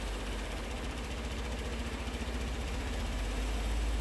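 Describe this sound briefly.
Mobile crane's diesel engine running steadily while the crane lifts and carries a heavy machine-tool bed slung beneath its boom.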